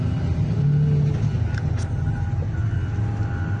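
Excavator engine running steadily, heard from the operator's seat, with a single sharp click about halfway.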